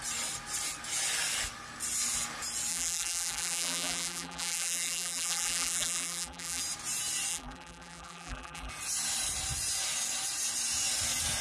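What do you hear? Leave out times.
Angle grinder grinding steel angle iron: a loud, hissing grind over the motor's whine, easing off briefly several times.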